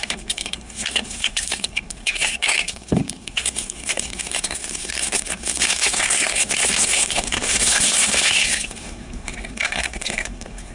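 A mystery toy package being torn open by hand, its wrapping rustling and crinkling with scattered clicks, and a longer stretch of steady tearing about five and a half seconds in.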